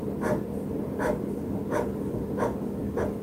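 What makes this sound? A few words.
pen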